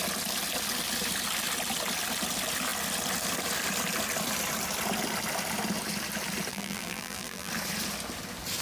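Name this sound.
water trickle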